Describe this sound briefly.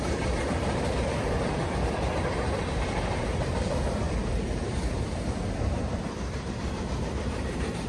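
Freight train of hopper cars rolling across a steel girder railroad trestle: a loud, steady rumble of wheels and cars on the bridge.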